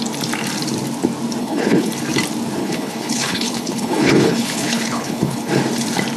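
Silicone spatula folding mayonnaise-coated potato chunks in a glass bowl: faint wet squelches and scrapes in a series of soft, irregular strokes, the loudest about four seconds in.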